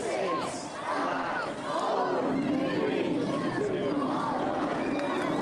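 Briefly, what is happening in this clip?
Crowd of spectators cheering and shouting, many voices overlapping.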